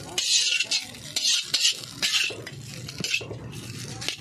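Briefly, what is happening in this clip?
Metal spatula scraping and clanking against a large iron wok in repeated, irregular strokes as noodles and shredded cabbage are stir-fried, with a light sizzle and a low steady hum underneath.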